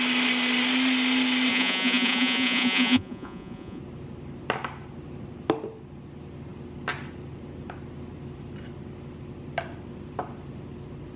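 Personal blender's motor running at full speed, blending a smoothie with ice: a steady pitched whir that stops suddenly about three seconds in. After it, several light knocks of a glass and its wooden lid on a countertop.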